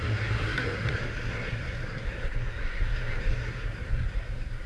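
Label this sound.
wind noise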